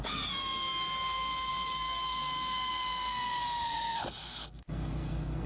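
Pneumatic air ratchet driving a 7 mm hex caliper bolt: a steady high whine lasting about four seconds that sags in pitch just before it cuts off.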